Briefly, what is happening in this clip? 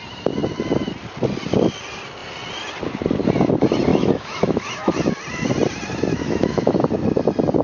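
Electric motor and gears of a Kyosho Ultima 2WD RC buggy whining, rising and falling in pitch as the throttle comes on and off. The tyres crunch and scrabble on loose dirt.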